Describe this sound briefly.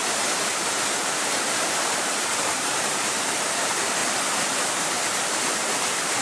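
Whitewater mountain stream rushing over boulders: a loud, steady rush of water.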